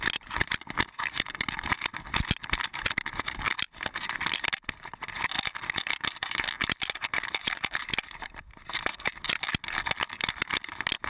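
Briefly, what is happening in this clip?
Constant rubbing, rattling and knocking of a GoPro camera loosely strapped to a moving dog.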